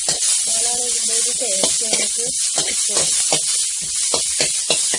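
Chopped onions and garlic frying in coconut oil in a pan: a steady sizzle, with repeated sharp clicks and scrapes as a steel spoon stirs them against the pan.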